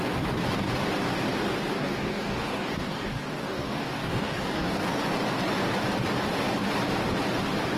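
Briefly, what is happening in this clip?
Sea water rushing and breaking against the hull of a wooden Viking longship under sail, with wind.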